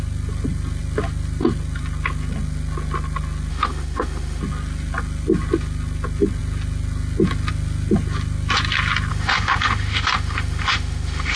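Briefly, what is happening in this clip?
Steady low hum of an old film soundtrack with scattered sharp clicks.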